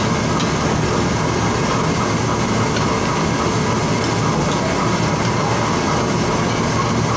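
Steady rushing background noise of a working restaurant kitchen, with a few faint light clicks of a spoon against a stainless-steel ring mould.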